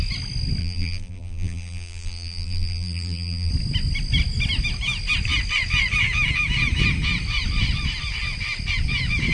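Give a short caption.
Southern lapwings (quero-quero) calling.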